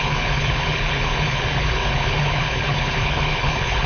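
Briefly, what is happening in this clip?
Fighter jet cockpit noise in flight: a steady low engine and airflow drone with several constant whining tones above it, unchanging throughout.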